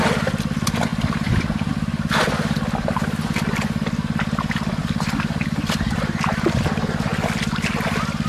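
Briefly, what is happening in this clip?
Water splashing and trickling in a shallow ditch in short irregular bursts, over a steady low motor hum.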